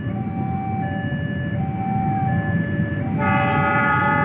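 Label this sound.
train horn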